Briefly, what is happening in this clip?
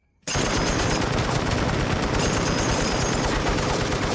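Sustained automatic fire from an M60 machine gun on a rotating mount in a car trunk.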